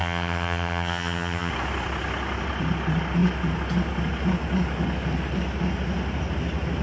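A passenger train rolls slowly alongside the station platform as it pulls in, a steady rumble of running gear and engine. About two and a half seconds in, a low rhythmic pulsing of roughly two to three beats a second joins it.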